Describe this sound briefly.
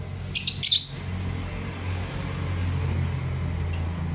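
Lovebirds giving short, sharp chirping calls, about ten of them spread out with a few in quick pairs, over a low steady hum.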